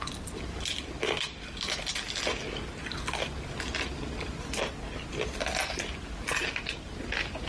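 Close-up crunching and chewing of crispy fried taquitos, with irregular crisp crunches several times a second.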